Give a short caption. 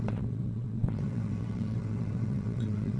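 Steady low background hum.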